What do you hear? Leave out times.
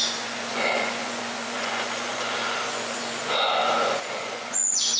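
Wild birds calling: sharp high chirps that slide down in pitch.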